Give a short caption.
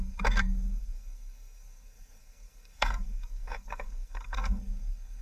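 Small birds pecking and shuffling seed in a tray feeder right beside the microphone.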